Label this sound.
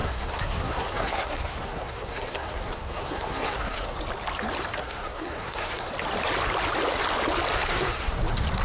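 ocean waves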